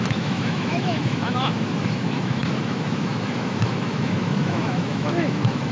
Neringos sav., Lithuania - Beach Volleyball
Recordist: Tornike Khutsishvili
Description: On the beach on a clear day. People talking, playing volleyball, waves and crickets in the background. Recorded with ZOOM H2N Handy Recorder.
29 July 2016, 16:20